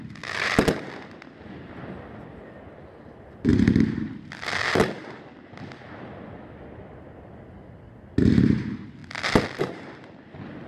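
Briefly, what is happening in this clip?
A Winda "Game On" 500-gram fireworks cake firing three volleys.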